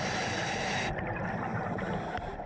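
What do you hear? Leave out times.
A scuba diver's breathing heard underwater.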